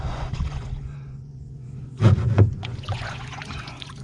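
Water splashing at the side of a small boat as a big redfish thrashes and is lifted out of the water. The loudest moment is a short heavy splash a little over two seconds in, followed by dripping and sloshing.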